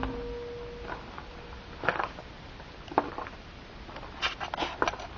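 The Honda 600's steel hood, slammed shut just before, rings out faintly and fades over about two seconds. Then come light, irregular footsteps crunching on gravel, closer together around the fifth second.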